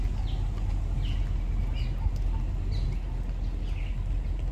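Birds chirping, short falling calls about once a second, over a steady low rumble.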